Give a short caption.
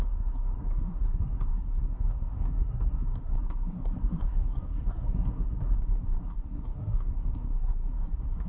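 A 2021 Toyota Fortuner's naturally aspirated 2.7-litre petrol engine and its tyres making a steady low rumble while driving.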